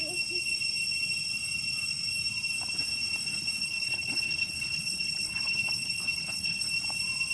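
Cicadas droning in a steady, high-pitched whine, with a few faint clicks.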